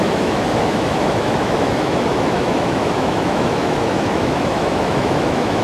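Waterfall and its rocky stream rushing: a steady, even wash of water noise with no breaks.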